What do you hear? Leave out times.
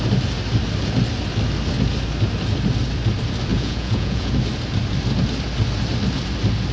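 Heavy rain pelting a car's windscreen and roof, heard from inside the moving car as a steady hiss over a constant low rumble.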